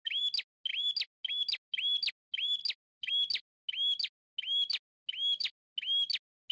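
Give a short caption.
Prinia (prenjak) calling.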